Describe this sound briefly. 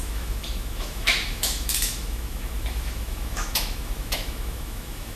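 Torque wrench clicking as it tightens the fork lowers' bottom screws to 6 Nm: about eight separate sharp clicks and metal ticks at irregular intervals, over a low steady hum.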